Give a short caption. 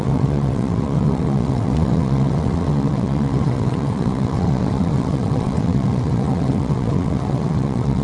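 Steady low road and engine rumble heard inside a moving car's cabin.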